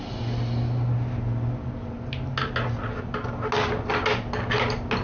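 Wooden coloured pencils clicking and clattering against one another as a hand picks through them on a tabletop: a run of light, irregular clicks lasting about three seconds, the loudest in the middle.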